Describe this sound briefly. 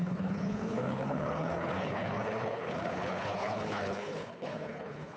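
Supercar engines, several in turn, revving and accelerating hard. The engine pitch climbs, drops and climbs again through gear changes.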